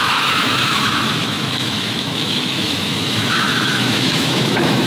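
Tesla Model 3 pulling away slowly across a concrete garage floor: an even rush of tyre noise, with no engine sound from the electric drive.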